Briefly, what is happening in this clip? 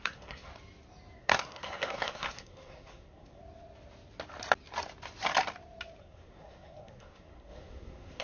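Small plastic toy kitchen pieces clicking and clattering against each other as a hand picks through and moves them, with sharp knocks and short scraping rustles at irregular intervals.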